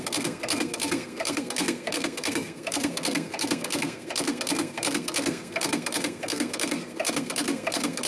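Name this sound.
insertion machine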